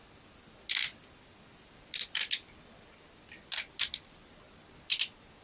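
Hard plastic parts and joints of a Transformers Masterpiece Ratchet figure clicking and clacking as its arms and legs are moved into a pose by hand: a string of short, sharp clicks, some in quick pairs and a triplet.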